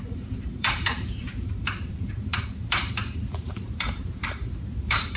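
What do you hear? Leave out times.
Chalk tapping and scraping on a chalkboard in short, irregular strokes while writing, over a steady low room hum.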